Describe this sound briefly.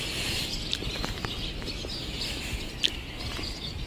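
Outdoor ambience of birds chirping over a steady low background noise.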